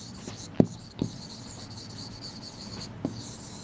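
Chalk writing on a green chalkboard: a few sharp taps as strokes begin, then a higher scratching near the end as the words are circled.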